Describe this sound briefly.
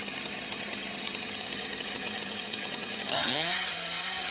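Husqvarna professional chainsaw idling.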